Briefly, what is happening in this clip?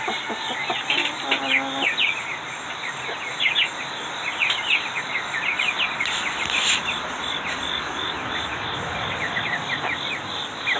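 Chickens clucking, with many short high chirps throughout and a few longer, lower calls now and then.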